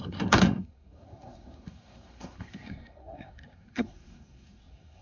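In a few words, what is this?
cordless drill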